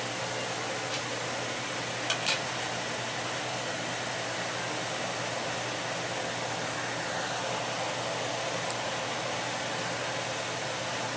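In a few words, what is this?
cooking pot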